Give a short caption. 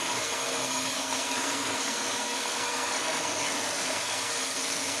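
Electric marble floor grinding and polishing machine running steadily, its motor whirring and the spinning polishing pad scrubbing over the marble floor.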